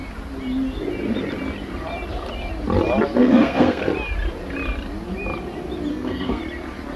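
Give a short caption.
Lions growling and snarling in repeated rough bursts.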